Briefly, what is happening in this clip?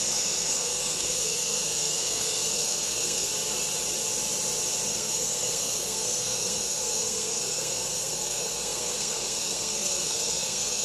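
LEGO Power Functions electric motor spinning the propeller of an air-driven LEGO car: a steady whir with the rush of air from the prop.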